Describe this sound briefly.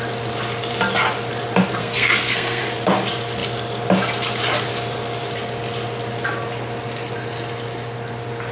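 Wooden spoon stirring potato cubes and chickpeas through a masala in a nonstick pot, with irregular knocks and scrapes of the spoon against the pot and a soft sizzle beneath.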